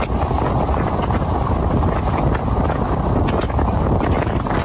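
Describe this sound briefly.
Steady wind rushing over the microphone of a moving vehicle at road speed, with road and engine noise beneath it.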